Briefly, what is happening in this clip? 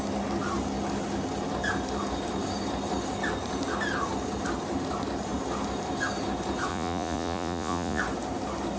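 JS 166 straw bending machine running at production speed.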